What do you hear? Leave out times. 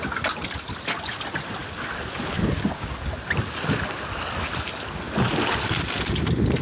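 Strong wind buffeting the microphone over sea water splashing and slapping against a jangada's hull in a choppy open sea, with irregular sharp knocks and gusts.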